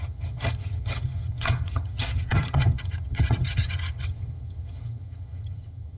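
Chef's knife sawing through a crusty baguette sandwich on a wooden cutting board: a run of crunching, scraping strokes through the crust, with two heavier knocks about two and a half and three and a half seconds in, then it goes quiet.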